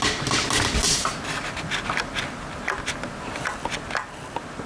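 A quick flurry of light clicks and rustling, followed by three sharp, isolated clicks spaced out over the next few seconds.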